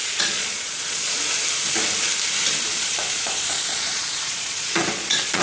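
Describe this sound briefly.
Sliced bitter melon sizzling in hot oil in a steel wok, with a metal spatula scraping and knocking against the wok at irregular moments as it is stir-fried.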